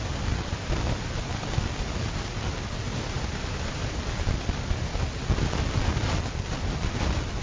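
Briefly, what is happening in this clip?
Steady low rumbling noise with a hiss over it, even throughout, with no distinct sound standing out.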